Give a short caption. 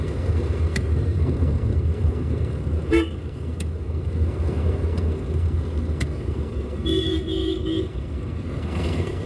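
A vehicle's engine and road noise drone steadily from inside the cab while driving.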